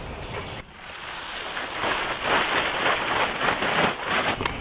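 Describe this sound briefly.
Crinkly rustling of a large white fabric sack being grabbed and gathered up by hand.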